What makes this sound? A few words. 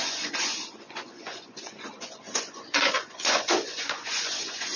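trowel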